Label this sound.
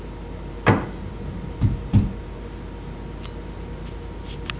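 dough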